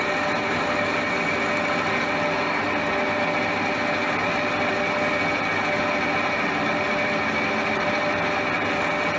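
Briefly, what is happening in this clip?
Schaublin 52 tool room milling machine running steadily while milling a small part under manual feed, a constant whine of several tones from the spindle drive over the cutting noise.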